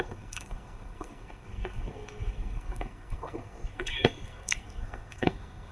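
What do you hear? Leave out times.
Close-up chewing of a mouthful of vegetable fried rice, with irregular soft wet clicks and smacks of the mouth.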